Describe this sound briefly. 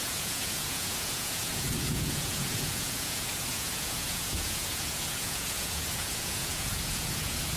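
Steady hiss of heavy rain, with several low rumbles that swell and fade.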